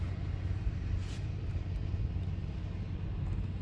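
Small boat engine running steadily, a low rumble.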